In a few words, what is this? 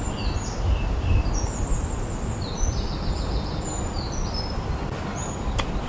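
birds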